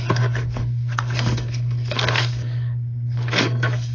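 Paper pages of a Stalogy planner being turned by hand: a string of soft rustles and brushes, the strongest a little before the end, over a steady low hum.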